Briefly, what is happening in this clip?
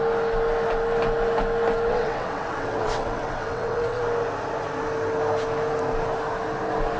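Vacuum cleaner running steadily over carpet during a pre-vacuum, with a steady motor whine and brief hissing bursts now and then as it moves over the pile.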